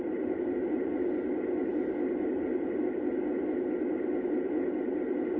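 Lionel Legacy E6 diesel locomotive's onboard sound system playing a steady diesel engine idle through its small speaker, the locomotive standing still.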